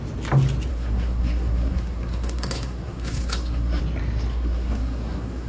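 Children chewing a crunchy snack: a few scattered bites and crunches, the sharpest about half a second in and a cluster around three seconds, over a low steady hum.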